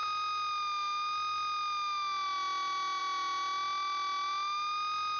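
Steady high-pitched whine from the Bixler 3's electric pusher motor and propeller in flight. The pitch sags a little around the middle and then holds.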